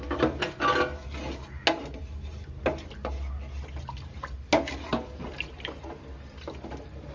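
A wooden spoon stirring a watery vegetable masala in a metal pot: liquid sloshing, with scattered knocks of the spoon against the pot over a steady low hum.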